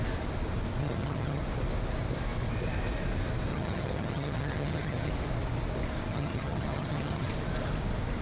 Zuoying, Kaohsiung - Station hall
Taiwan high-speed rail station hall, Broadcast messages, Sony PCM D50 + Soundman OKM II
左營區 (Zuoying), 高雄市 (Kaohsiung City), 中華民國, 21 May 2012